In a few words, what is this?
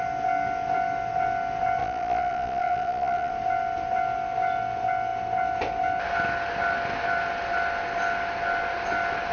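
crossing bell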